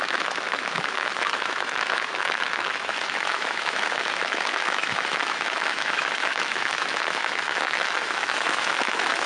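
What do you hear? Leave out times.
Steady rain falling on the open water of flooded rice paddies: a dense, even hiss of countless drops striking the water.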